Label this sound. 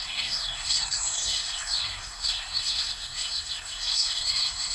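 birds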